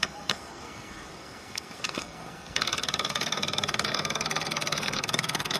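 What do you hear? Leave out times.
Sharp, irregular footfalls of a pack of runners passing close on the track.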